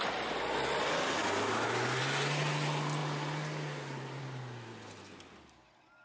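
Mahindra XUV500 AWD's diesel engine revving hard as the SUV passes close and climbs a sandy dirt track, its tyres spraying sand and dust. The engine note rises and swells about two seconds in, then fades away as the vehicle pulls up the slope; faint bird chirps near the end.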